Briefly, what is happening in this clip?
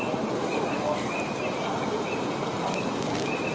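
Mallard drakes splashing and thrashing in shallow water, a steady rough wash of splashing.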